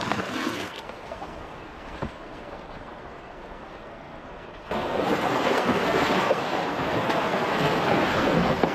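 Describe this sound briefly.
Rushing river water in rapids with wind on the microphone, a steady hiss.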